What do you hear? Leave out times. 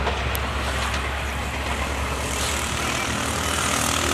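Diesel locomotive engine running with a steady low drone and a wash of train noise, easing slightly.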